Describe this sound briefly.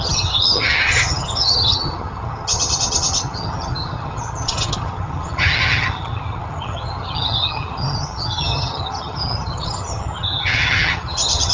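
Garden birds chirping and calling throughout, with about nine short, louder, harsh calls spread through it, over a low rumble.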